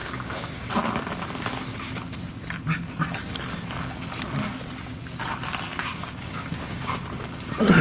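Two dogs playing, with panting and short scuffling noises. A louder sudden sound comes near the end.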